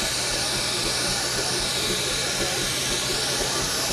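Steam hissing steadily from a 1906 Jonathan Wheeler steam engine as it vents, with a steady low hum beneath.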